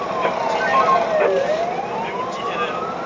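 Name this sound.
siren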